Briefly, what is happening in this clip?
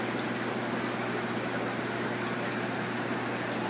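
Steady rush and bubbling of aquarium water circulating, with a low steady hum underneath.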